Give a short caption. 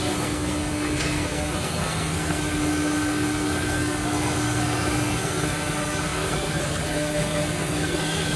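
Three-spindle CNC mortising machine (Woodmaster WM-1500-3CNC) running, its spindle motors making a steady hum as the bits cut mortises into pine workpieces.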